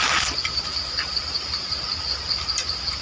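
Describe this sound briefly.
A steady high-pitched insect drone.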